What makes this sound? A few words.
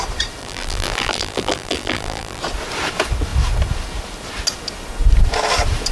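metal clinks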